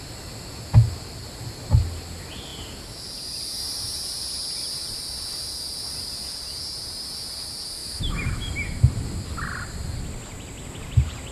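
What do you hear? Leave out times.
Outdoor nature ambience.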